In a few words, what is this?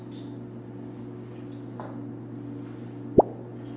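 plop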